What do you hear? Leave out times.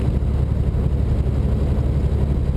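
Steady low drone of a semi truck's diesel engine with road noise, heard from inside the cab at highway speed.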